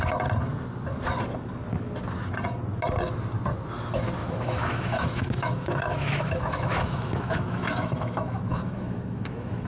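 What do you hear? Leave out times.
Metal extension ladder clanking and rattling under a climber's steps and hand grips, a run of irregular knocks and clicks with a few short metallic rings.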